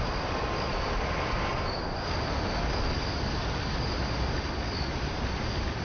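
Crickets chirping in a steady high trill over a low background rumble.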